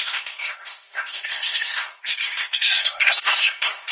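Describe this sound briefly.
Hand chisel scraping and paring wood out of a mortise in a hardwood stair piece.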